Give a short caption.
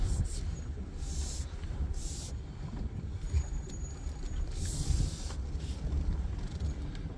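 Off-road vehicle crawling along a rough dirt trail, heard from inside the cabin: a steady low rumble of engine and tyres on dirt.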